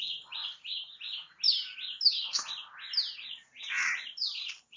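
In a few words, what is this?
bird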